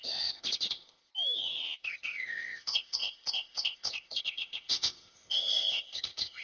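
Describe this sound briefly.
Asian pied starling (jalak suren) singing hard: a long, continuous run of rapid chattering clicks mixed with slurred, gliding whistles.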